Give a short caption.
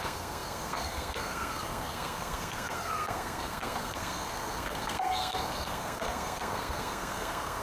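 Outdoor yard ambience: a steady hiss with many scattered sharp clicks and short high chirps, and occasional brief meows from a kitten.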